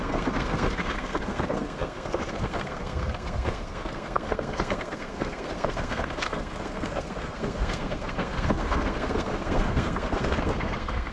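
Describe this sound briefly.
Mountain bike riding down a rough, stony trail: wind buffets the camera microphone while the tyres crunch over loose stones and the bike rattles over the bumps.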